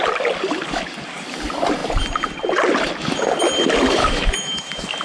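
Irregular water sloshing and rustling, with a few low thumps, as an angler handles fly line at the edge of a shallow creek. A faint thin high tone runs through the second half.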